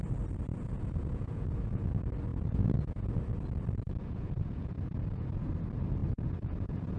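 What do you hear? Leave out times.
Car driving, heard from inside the cabin: a steady low engine and road rumble.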